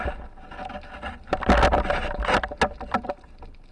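Underwater knocking, clicking and scraping as a spearfisherman's gloved hand and speargun work against the rocky seabed to pull out an octopus, heard through the camera's underwater housing. A run of sharp knocks comes between about one and a half and three seconds in.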